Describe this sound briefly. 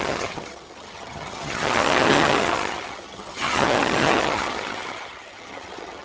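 Waves washing onto a shore in slow swells, about four of them.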